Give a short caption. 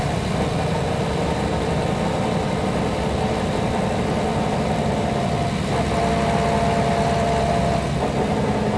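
Mercedes-Benz O 405 G articulated city bus's horizontal six-cylinder diesel idling steadily, with a higher whine that drops out and comes back a few times.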